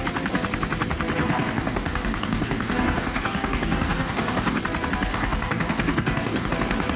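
Camera drone's propellers buzzing steadily with a rapid, even pulsing chop.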